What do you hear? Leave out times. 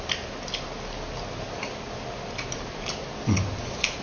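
Close-up eating sounds: scattered soft wet clicks of chewing and lip smacking, with fingers picking through curried mackerel and rice.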